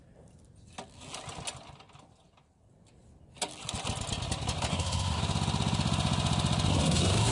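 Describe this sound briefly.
A few faint knocks.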